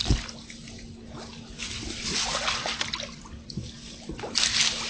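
Water sloshing and splashing as someone wades through a shallow ditch, in uneven swells, with a dull thump just after the start.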